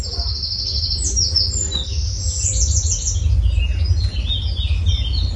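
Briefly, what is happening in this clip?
Several birds singing, with quick chirps and trills over a steady low rumble.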